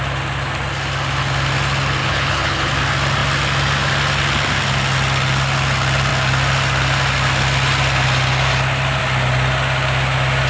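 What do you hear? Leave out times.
Kubota L345 tractor's V1501 four-cylinder diesel engine running steadily as the tractor drives, a continuous low drone.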